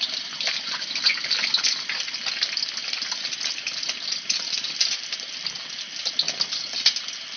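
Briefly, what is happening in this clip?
Frying sizzle.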